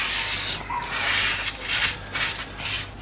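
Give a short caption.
Folded paper towel rubbed in repeated short strokes over the oiled base of a cast iron skillet, wiping off the excess seasoning oil.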